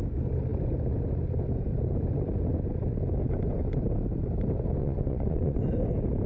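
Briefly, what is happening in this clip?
Motorcycle engine running at a steady, light cruise of about 35 km/h, with road noise. The pitch and level stay even, with no revving.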